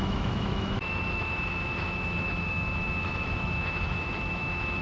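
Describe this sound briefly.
Skywalker FPV plane's brushless electric motor and propeller whining steadily in flight, heard from the onboard camera with wind rush over it; the pitch shifts in small steps a few times as the throttle changes.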